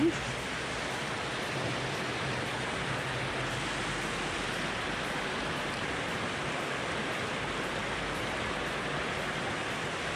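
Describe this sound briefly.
Mountain stream water rushing steadily over a small weir and rocky cascades.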